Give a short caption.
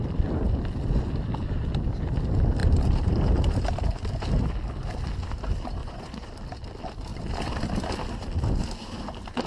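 Canyon Strive enduro mountain bike riding down a rocky singletrack. Tyres roll over dirt and stones, with frequent clacks and rattles as the bike hits rocks, over wind rumble on the body-mounted camera's microphone.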